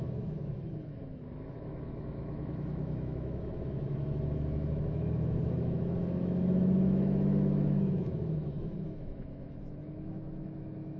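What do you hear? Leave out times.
Setra S 315 NF city bus with a manual gearbox under way: the engine pulls under load.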